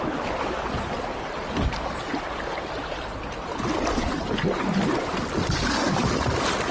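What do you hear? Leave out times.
Steady rush of moving river water around a kayak, with a few brief louder hits.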